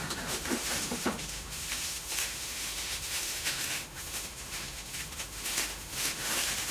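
Plastic bubble wrap crinkling and rustling as it is handled and unwrapped, a steady crackle of many small clicks.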